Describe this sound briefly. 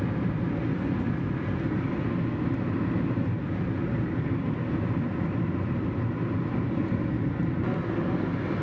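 Steady car road and engine noise heard from inside the cabin while driving at highway speed, a low even drone.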